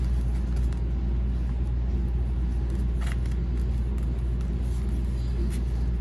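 Steady low background hum, with a few faint light clicks of trading cards being handled, the clearest about three seconds in.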